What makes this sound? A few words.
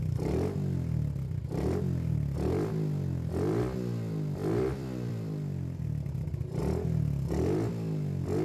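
motorcycle engine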